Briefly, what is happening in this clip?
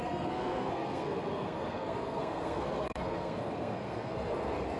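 New York City subway train running into the station from the tunnel: a steady rumble of wheels on rail.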